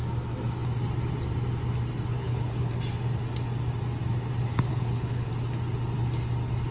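Steady low hum with a single sharp click about four and a half seconds in; no meowing.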